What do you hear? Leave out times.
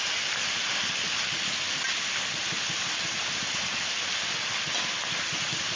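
Pieces of goose meat sizzling on a round iron sac griddle over a wood fire, with a metal spoon scraping and clicking against the iron as the meat is stirred.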